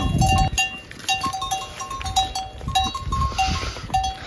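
Small metal bells on the necks of walking buffalo clinking irregularly, several short ringing notes a second, with scattered clicks.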